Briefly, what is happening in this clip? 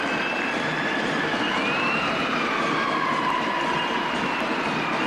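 Ambulance sirens wailing: several slow rising and falling tones overlapping one another, over a steady wash of crowd noise.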